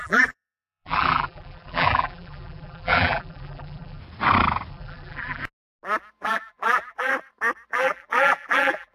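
Domestic waterfowl quacking in quick runs of short calls. In the middle stretch there are four louder, hoarser calls about a second apart over a steady background hiss.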